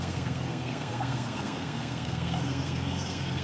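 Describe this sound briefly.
Shallow stream running steadily over rocks and stones.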